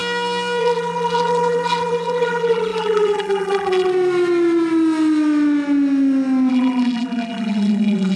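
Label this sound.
siren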